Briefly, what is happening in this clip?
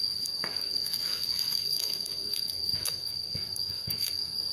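Insects trill steadily in one unbroken high tone. Scattered small clicks and taps come from hands handling a small object.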